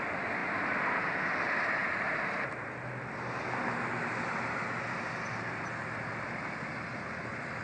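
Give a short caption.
Diesel train passing close by, its engine droning under a steady rushing noise.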